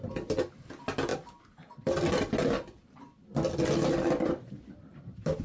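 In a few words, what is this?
hoe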